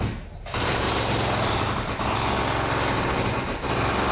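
Building-site machine starting abruptly under a second in and running loud and steady with a fast, hard rattle, like a jackhammer.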